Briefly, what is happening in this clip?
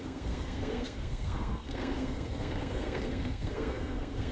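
Mountain bike riding fast down a dirt singletrack: tyres rolling and crunching over dirt and roots, with scattered knocks and rattles from the bike and a deep rumble of wind on the camera microphone.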